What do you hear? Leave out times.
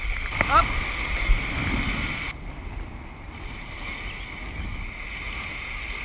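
Wind on the microphone and small waves washing in the shallows, a steady rushing noise.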